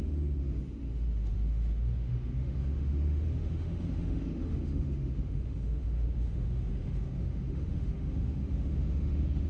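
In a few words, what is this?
car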